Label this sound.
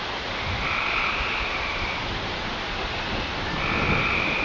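frog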